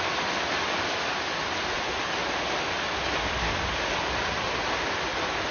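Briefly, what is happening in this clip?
Heavy rain pouring down in a steady hiss.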